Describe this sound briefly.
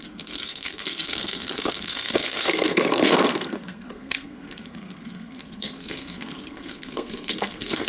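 A utility knife cuts into a scored bar of dry soap and snaps off its small cubes with a crisp crunching and crackling.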